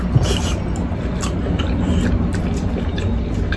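Close-up eating sounds as two people eat saucy pork-leg kare-kare and rice with their hands: wet chewing, lip smacks and soft squishes, heard as scattered short clicks over a steady low hum.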